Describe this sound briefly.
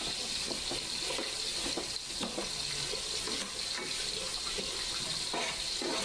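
Onions and tomatoes sautéing in hot oil with a steady sizzle, while a spoon scrapes and presses against the pan bottom in short, irregular strokes as the tomatoes are stirred and crushed.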